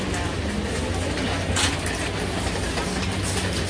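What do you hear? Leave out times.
Indistinct voices over a steady low rumble, with a few faint clicks.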